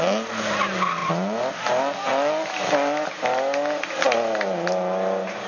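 A BMW E36 3 Series rally car's engine is revved hard on a stage. Its pitch climbs, breaks off and climbs again several times as it shifts gear, with short drops in between.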